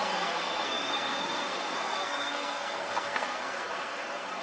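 STIB T2000 low-floor tram rolling past and moving away on street track: a steady rumble of wheels on rail, with a thin, steady high whine through the first few seconds.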